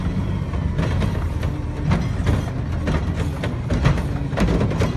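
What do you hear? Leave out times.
Front-loading garbage truck with a cart-tipping can on its forks: the diesel engine runs and rises and falls in pitch while it works the curb. Frequent sharp clanks and bangs of metal and carts come through.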